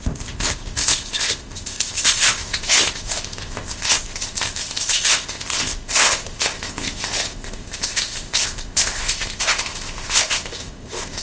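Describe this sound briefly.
Foil baseball card packs being crinkled and torn open by gloved hands, with cards handled in between.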